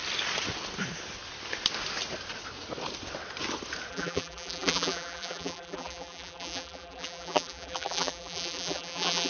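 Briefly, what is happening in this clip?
Footsteps pushing through dense ferns and brush, leaves and branches swishing against clothing and the camera, with many small twig cracks.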